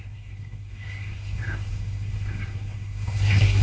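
Old film soundtrack in a pause between lines of dialogue: a steady low electrical hum under faint small movement sounds, then a louder low swell with some hiss in the last second.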